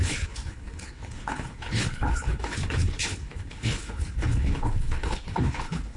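Animal paws pattering on a wooden deck, with irregular light clicks and occasional low thumps as the animals move about.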